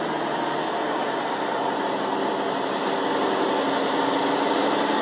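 Diesel engine of a heavily loaded Volvo FM420 truck, a 420 hp straight-six, running with a steady, even-pitched drone as the truck approaches, growing slightly louder.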